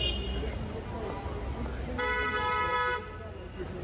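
A car horn sounds once, a steady blast of about a second a couple of seconds in, over the low rumble of street traffic.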